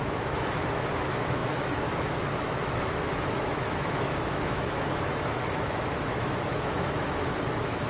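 Steady, even rushing hiss with no distinct events in it.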